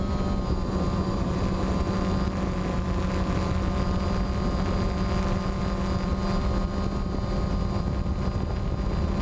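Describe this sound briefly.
DJI Phantom quadcopter's motors and propellers running steadily in a hover, heard loud and close from a camera mounted on the drone itself.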